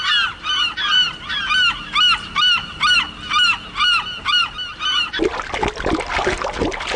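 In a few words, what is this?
dolphin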